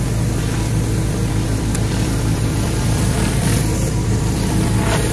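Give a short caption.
Pressure washer engine running steadily under the loud hiss of a rotary surface cleaner spraying water onto concrete.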